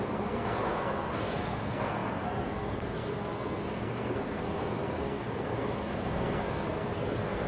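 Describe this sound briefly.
Adco CTF-470V automatic tray former running: a steady mechanical drone and low hum from its motors and vacuum pump, with a few short sounds on top.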